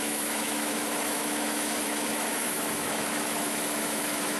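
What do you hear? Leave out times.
Airbus H145 (EC145) twin-engine helicopter climbing away overhead.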